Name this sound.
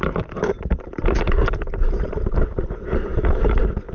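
water splashing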